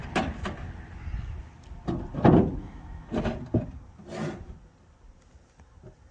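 A series of knocks and scrapes, about half a dozen in four seconds and loudest about two and a half seconds in, as gear is shifted and handled on a truck bed with wooden sides. After that only a few faint clicks.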